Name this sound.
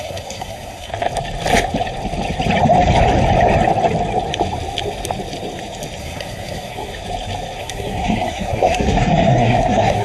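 scuba bubbles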